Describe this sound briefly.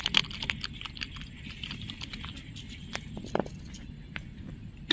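Dry straw and grass crackling and snapping in sharp, irregular bursts as a small hooked fish is handled and worked off the hook on the ground, over faint steady background noise.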